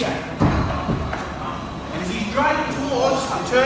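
Voices talking in a large gym hall, with a dull thud on the mat about half a second in as two grapplers close in for a throw.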